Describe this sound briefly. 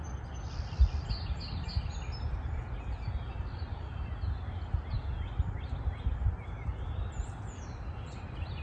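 Birds singing and chirping in woodland, one bird repeating a short trilled phrase a few times, over a steady low rumble.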